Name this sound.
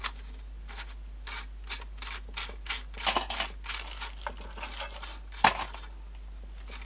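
microscope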